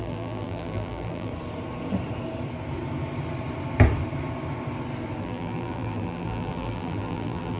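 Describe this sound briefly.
Kitchen range hood fan switched on by its push button and running with a steady hum.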